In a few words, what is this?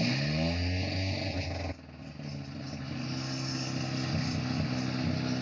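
rotary engine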